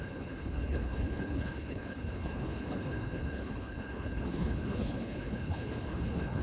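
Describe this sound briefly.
Intermodal container freight train rolling past: a steady rumble of wagons and wheels on the rails.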